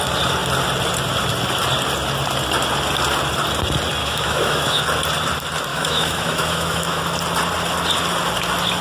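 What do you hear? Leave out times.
Steady hiss of water, rain or a small stream on wet stones.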